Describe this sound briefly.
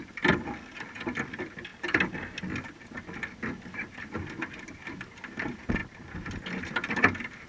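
Underwater sound inside a wire crab trap, heard through a camera's waterproof housing: a muffled wash of water noise with irregular clicks and knocks as crabs clamber over the trap mesh and the bait cage.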